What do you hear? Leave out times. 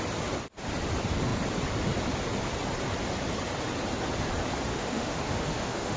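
Steady rush of a waterfall pouring down a rock face and cascading over boulders.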